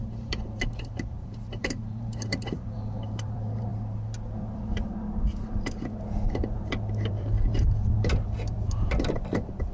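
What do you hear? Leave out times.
Pickup truck engine idling with a steady low hum, over scattered clicks and taps as the AC pressure switch is turned by hand on its refrigerant-line fitting.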